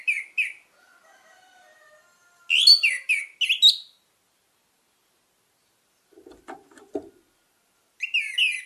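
Orange-headed thrush singing in three short bursts of quick, high, whistled notes: one at the start, one about two seconds in, one near the end. A soft, brief low sound with a few clicks comes about six seconds in.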